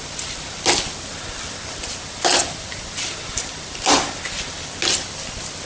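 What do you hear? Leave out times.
Spoon knocking against the sides of a plastic bowl while mixing tiny raw shrimp with ground roasted rice.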